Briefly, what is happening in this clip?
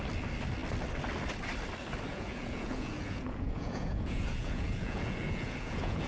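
Mountain bike descending a dirt forest trail at speed: a continuous rush and rumble of tyres rolling over dirt, roots and bumps, with the bike rattling and knocking all the way down.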